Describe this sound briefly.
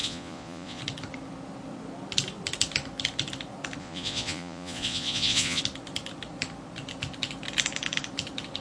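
Typing on a KPRepublic 60% mechanical keyboard with lubed Outemu Sky 68g switches and clipped, band-aid-modded stabilizers: quick runs of key clicks and clacks in bursts with brief pauses.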